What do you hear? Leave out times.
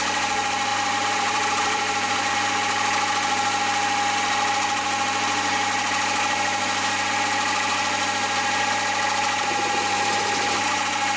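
Chinese mini lathe running at about 750 rpm, a steady motor and gear whine with a low hum.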